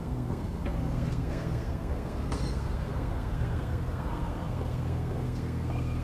Berlin: Vermessungspunkt Friedel- / Pflügerstraße - Klangvermessung Kreuzkölln ::: 24.06.2010 ::: 01:39